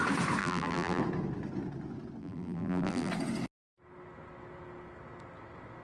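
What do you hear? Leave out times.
Several short vehicle clips cut together.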